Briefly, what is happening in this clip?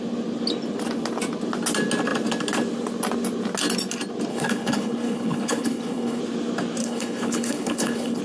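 Light metallic clicks and clinks of hand tools on the front brake caliper of a BMW 5 Series E60 as the caliper piston is pushed back to clear the caliper bracket.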